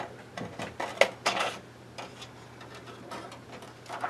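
Scissors snipping a thin plastic acetate sheet: a few sharp, irregular clicks and crackles, the loudest about a second in.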